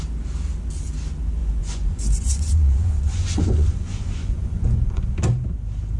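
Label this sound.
ratchet wrench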